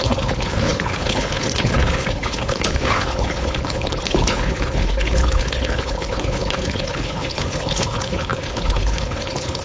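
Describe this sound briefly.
Thick bitterleaf soup bubbling at a boil in a pot while a wooden spoon stirs it, with many small pops and wet sloshing throughout.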